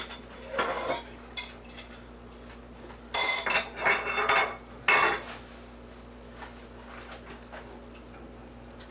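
Kitchen clatter of a knife, utensils and dishes: a few light clicks, then bursts of clinking and scraping, the loudest about three and a half to five and a half seconds in.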